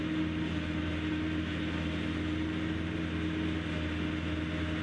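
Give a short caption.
Mercedes-Benz MB Trac 800's four-cylinder diesel running steadily under load, powering a Taarup 101 forage harvester through the PTO, mixed with the harvester's chopping and blowing of maize. The steady hum holds an even pitch throughout.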